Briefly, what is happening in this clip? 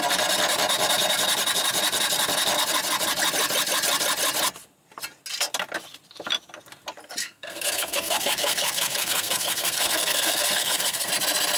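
Handsaw ripping a taper along a cherry chair leg in fast, steady strokes: two long runs with a short pause between.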